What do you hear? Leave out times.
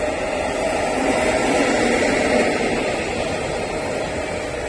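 Freight train of rail tank wagons rolling past.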